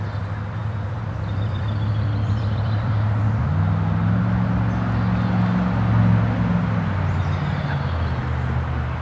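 A low, steady engine-like drone. A second, higher tone joins it about three and a half seconds in. Faint bird chirps sound above it.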